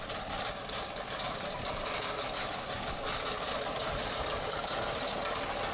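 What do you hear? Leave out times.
Mahindra Arjun Novo 605 DI tractor's diesel engine running steadily under load while its rotary tiller churns dry soil, with a constant rattle and many small ticks.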